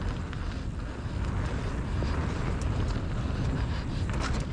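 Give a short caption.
Mountain bike descending a dirt singletrack at speed: steady wind rumble on the microphone and tyres rolling over the dirt, with scattered clicks and rattles from the bike.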